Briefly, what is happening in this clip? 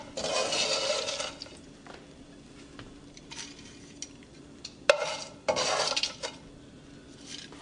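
Corn tortillas frying in chili oil in a pan, sizzling, with tongs clicking and scraping against the pan and a ceramic plate as they are lifted out.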